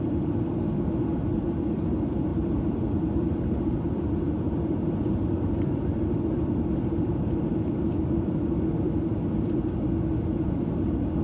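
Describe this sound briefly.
Jet airliner cabin noise while the plane moves along the ground.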